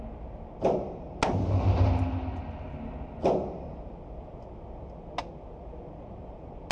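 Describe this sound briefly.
Rifle shots from a Springfield Armory Saint Victor AR-15 at an indoor range.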